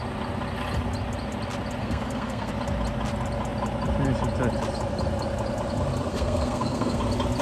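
Freightliner Cascadia semi truck's diesel engine running at low speed while the truck manoeuvres, growing a little louder toward the end.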